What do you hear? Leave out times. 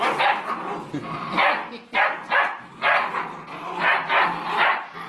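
Puppies play-fighting over a toy, growling and barking.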